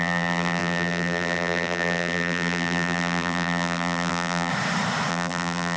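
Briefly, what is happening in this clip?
F-16 Fighting Falcon jet engine noise.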